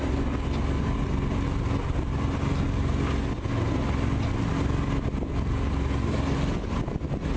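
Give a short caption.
A boat's engine running steadily under way: a continuous low drone with a steady hum.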